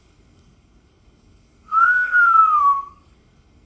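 A man whistles one long note that rises a little and then glides down in pitch, lasting just over a second and starting about two seconds in.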